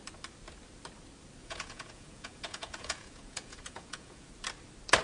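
Buttons being pressed on a wall-mounted office phone's keypad: a run of small, irregular clicks, with a louder click about five seconds in.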